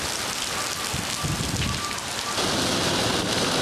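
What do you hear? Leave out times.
Heavy tropical-storm rain with wind gusting and buffeting the microphone.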